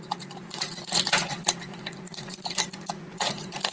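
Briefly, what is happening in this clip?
Foil wrapper of a hockey card pack crinkling and crackling as it is torn open by hand, with the cards inside rustling. The crackling comes in irregular clusters.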